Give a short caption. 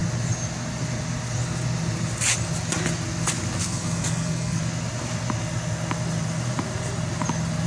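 Tennis rally.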